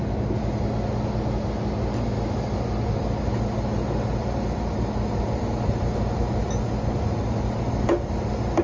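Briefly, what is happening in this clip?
A steady engine drone runs throughout.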